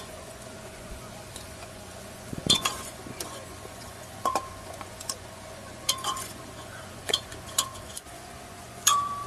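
Steel ladle clinking against the rim of a pressure cooker and a serving bowl while curry is ladled out: several sharp clinks, each with a short ring, over a steady low hum.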